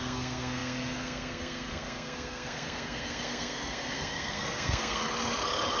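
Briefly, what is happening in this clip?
Propeller engines of radio-controlled model warplanes droning steadily in flight, several engine tones heard at once.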